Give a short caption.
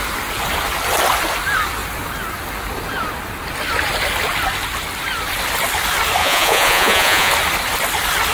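Ocean surf washing in and drawing back in slow swells.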